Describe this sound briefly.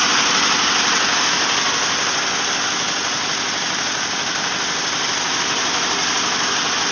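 Yanmar TF105R single-cylinder diesel engine running steadily, driving a belt-driven air compressor pump on a test run.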